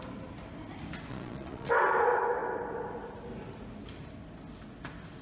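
A dog barks once, loudly, about two seconds in, the bark echoing in a hard-floored room; otherwise low room noise from the dogs moving about.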